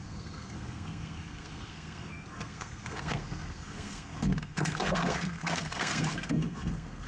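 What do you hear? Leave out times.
A steady low hum on a small fishing boat.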